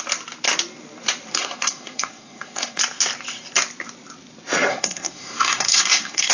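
Stiff plastic packaging of a laptop RAM module crinkling and snapping in an irregular run of sharp crackles as it is twisted, pried and bitten open.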